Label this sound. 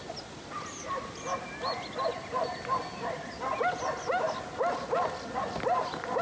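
animals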